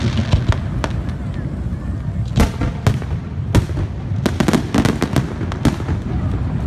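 Aerial firework shells bursting: separate sharp bangs every second or so, then a quick run of crackling reports from about four and a half to six seconds in, over a steady low background din.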